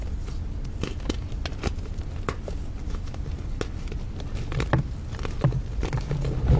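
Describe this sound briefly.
Dried hearts of pressed gym chalk being crushed and crumbled by hand: dry crackling with many small sharp cracks, and a few heavier crunches that land with a low thud.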